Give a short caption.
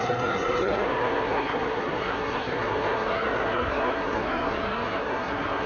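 Steady rushing noise from a passing train as its last coaches go by, blending into background traffic.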